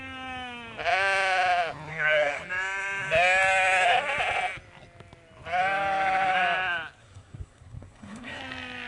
Every evening on our stay at this sheep farm, the sheep and their lambs would gather by the fence near to us. It was raining heavily and there was some wind. Recorded on a H4N Pro.